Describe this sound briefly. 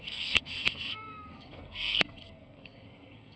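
Miniature zoo train rolling on its rails, a steady rumble as it slows to a stop.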